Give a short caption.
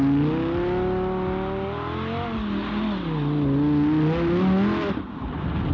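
Lamborghini Huracán's 5.2-litre V10 revving up and dropping back over and over while the car spins donuts, its rear tyres squealing as they spin on the asphalt.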